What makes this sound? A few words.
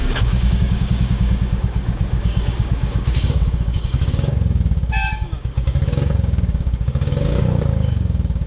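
motorcycle exhaust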